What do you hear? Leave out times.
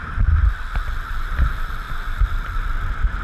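Wind buffeting and road rumble picked up by a camera riding on a recumbent bicycle at speed, with a steady high hum and frequent short knocks and thumps as the bike jolts over the road surface.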